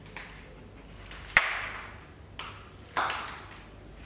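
A series of about five irregular, sharp knocks, each ringing briefly and dying away. The loudest comes about one and a half seconds in, and another strong one just after three seconds.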